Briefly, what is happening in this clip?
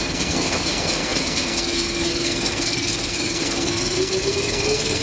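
Metro station din with rail noise.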